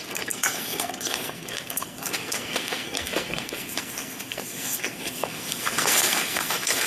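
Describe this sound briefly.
Close-miked chewing of a mouthful of food, with many small wet clicks and smacks.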